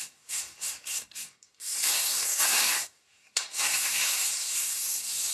Sound effects > Objects / House appliances
insect repellent spraying
Various sprays of insect repellent from nearly exhaust can at a distance od 10-15 centimeters. The spray is close to the skin and can be used to mimic hairspray, spray paint o similar pressurized or compressed cans.
hair, spraying, air, aerosol, pressure, repellent, spray, hairspray, insect, appliances, paint, can, deodorant, spraycan